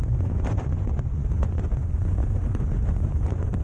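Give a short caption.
Freefall wind rushing over a helmet-mounted camera's microphone.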